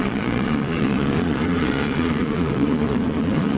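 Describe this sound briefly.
Gas burner running steadily with a loud, even roar under a wide wok of hot oil, with battered tempeh sizzling as it fries.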